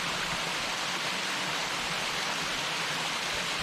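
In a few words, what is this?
stream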